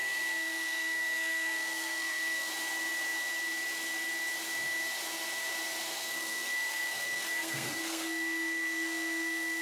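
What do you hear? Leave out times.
Electric nebulizer (cold fogger) running steadily, its blower pushing a chemical mist out through a hose, with a constant high whistle over a lower hum.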